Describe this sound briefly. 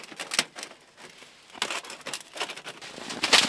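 Irregular knocks, scrapes and crunches of wood and gear being handled on packed snow, including the setting up of a small wood stove.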